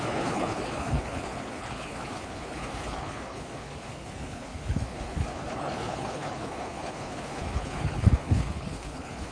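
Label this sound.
wind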